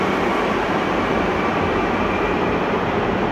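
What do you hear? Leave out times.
An Istanbul M9 metro train pulling out of an underground station. Its electric drive gives a whine that rises in pitch as it accelerates, and the running noise of the wheels on the rails grows loudest as the cars pass.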